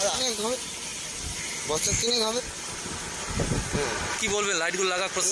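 A man speaking Bengali in short phrases with pauses between them. A low rumble sounds briefly about three and a half seconds in.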